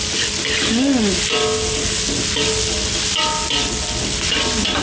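Sliced chillies, shallots, garlic and galangal sizzling in hot oil in an aluminium wok while a metal spatula stirs and scrapes them, with frequent clicks and scrapes of metal on the pan. A few brief pitched tones come through in the middle.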